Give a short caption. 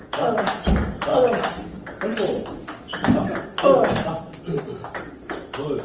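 Table tennis multiball drill: a rapid, even stream of clicks as plastic ping-pong balls bounce on the table and are struck by rubber paddles, forehand drive after forehand drive in quick succession.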